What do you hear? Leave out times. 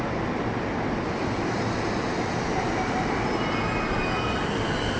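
E233-1000 series electric train pulling away from the platform and accelerating. Its Mitsubishi IGBT-VVVF inverter whines in steady tones and rising glides, and wheel and rail noise grows louder as the cars pass.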